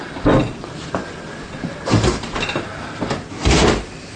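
Handling noise from a wooden observation hive: three dull knocks with light rubbing between, the loudest knock about three-quarters of the way through as the hive is set down.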